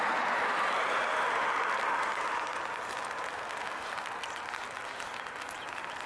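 Wet hiss of tyres on a rain-soaked road, fading away over the first few seconds, with light rain pattering on an umbrella in scattered ticks.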